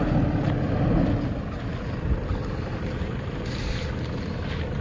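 Pickup truck engine running as the truck drives slowly, with wind rumbling on the microphone.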